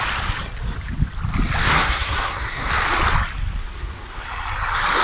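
Small sea waves washing in the shallows at the water's edge, rising and falling in three soft swells, with wind rumbling on the microphone.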